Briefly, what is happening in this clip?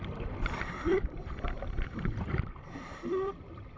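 Scuba diver breathing through a regulator, heard underwater through a GoPro housing.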